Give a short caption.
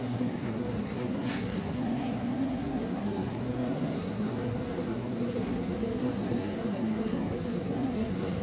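Saltwater aquarium pump running with a steady low hum at a few fixed pitches. Occasional faint clicks sound over it.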